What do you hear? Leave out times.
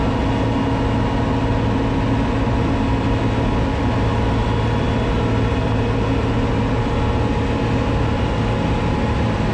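John Deere S780 combine's diesel engine running steadily at a constant speed, with an even hum that does not change pitch.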